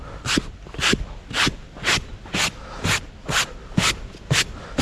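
A gloved hand brushing frost off a Honda Super Cub's seat in quick, even strokes, about two a second.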